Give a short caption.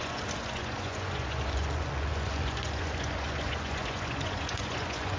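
Cornmeal-battered grouper cheeks deep-frying in hot oil.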